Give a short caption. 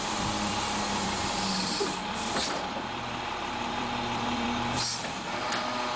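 Garbage-truck engine running steadily while the hydraulic cart tipper cycles.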